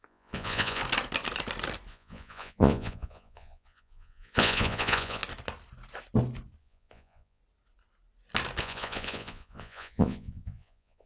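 A deck of tarot cards being shuffled by hand, in about five separate bursts of papery riffling with short pauses and a few sharp taps between them.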